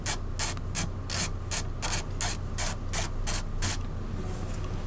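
Hand ratchet swinging back and forth to loosen a 13 mm nut, a faint rasping click-stroke about three times a second that stops about four seconds in.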